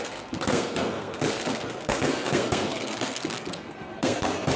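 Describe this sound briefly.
Ground-placed consumer firework cakes firing a rapid, unbroken barrage of shots, with bursts and crackle overhead.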